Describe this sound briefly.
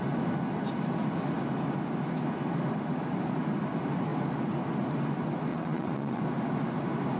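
Steady in-flight cabin noise of a Boeing 737-800: the drone of its CFM56 turbofan engines blended with the rush of air past the fuselage, heard from inside the cabin, with a faint steady whine on top.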